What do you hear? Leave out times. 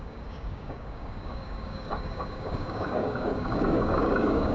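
A Stadler KISS double-deck electric multiple unit in DB Intercity 2 livery approaching.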